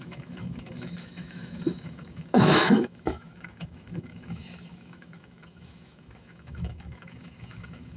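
Rain pattering lightly on a window pane during a storm, with one loud, sharp bang about two and a half seconds in.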